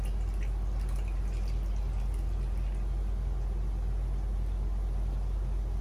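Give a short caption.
Milk being poured slowly from a glass into a stainless steel mixing bowl of dry powder, a faint liquid trickle. A steady low hum runs underneath and is the loudest thing heard.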